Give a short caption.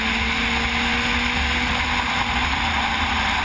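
Sport motorcycle engine running at speed under heavy wind rush on the onboard microphone.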